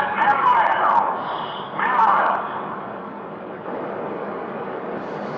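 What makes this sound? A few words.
voices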